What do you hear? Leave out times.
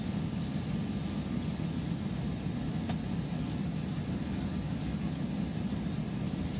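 Steady low rumble inside the cabin of an Airbus A320 taxiing, its jet engines running at low taxi power, with an even level throughout.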